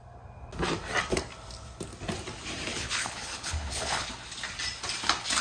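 Boston terrier breathing noisily through its nose in short, irregular sniffs and snuffles, with small rustles.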